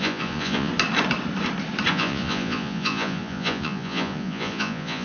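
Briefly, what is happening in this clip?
Screwdriver turning the screw of a hose clamp on a Mahindra eMax 20S tractor's lower radiator hose to loosen it.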